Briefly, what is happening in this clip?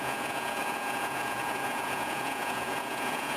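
Horizontal boring mill running steadily while it machines a milling vise, a constant whine of several tones over the noise of the cut.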